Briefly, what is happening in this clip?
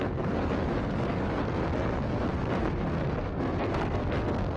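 Loud, steady wind rush buffeting the microphone of an action camera mounted on the windscreen of a Yamaha X-Max 250 scooter riding at road speed.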